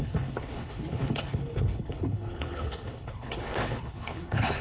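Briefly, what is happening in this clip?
Irregular sharp plastic clicks and taps as the cassette door of a Cricket talking doll is pressed and worked into its opening, its prongs catching against the housing; about ten clicks.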